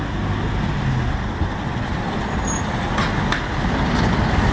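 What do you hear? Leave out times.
Diesel engine of a Scania N230UD double-decker bus pulling away from the stop.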